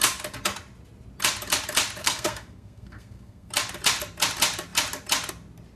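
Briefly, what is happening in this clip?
Typewriter keys struck in quick runs of sharp clacks, with short pauses between the runs as a short phrase is typed on a Sears typewriter.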